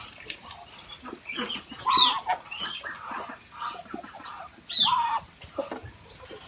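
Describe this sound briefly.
Poultry calling in a pen.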